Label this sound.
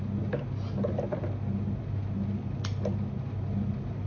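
machine hum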